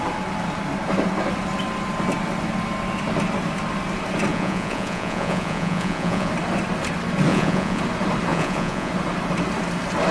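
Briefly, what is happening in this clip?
JR East 719 series electric multiple unit running on the line: a steady rumble of wheels and running gear, with faint whining tones that creep slowly upward in pitch.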